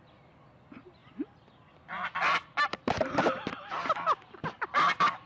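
Geese honking loudly in a rapid series of harsh calls, beginning about two seconds in.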